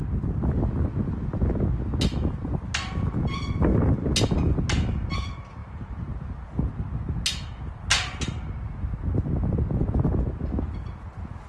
Soundscapes > Urban
windy loose gate
This is a recording of the metal gate of a scrapyard creaking and clattering in high wind. Recorded with an iPhone, this is especially windy due to the, well, wind. No EQ applied.
field-recording, found, ambient, external